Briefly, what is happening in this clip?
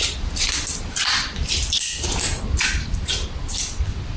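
Pink slime squeezed and kneaded by hand, giving a string of small, irregular wet pops and crackles.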